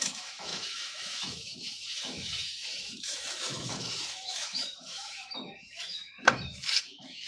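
Steel trowel scraping and smoothing wet sand-and-cement plaster on a wall in irregular strokes, with a few short squeaks and a sharp knock about six seconds in.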